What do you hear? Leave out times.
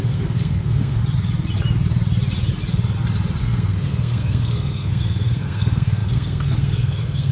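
Outdoor ambience.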